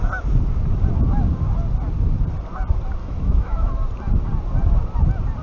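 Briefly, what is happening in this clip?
Wind buffeting the microphone, with faint honking of distant geese scattered throughout.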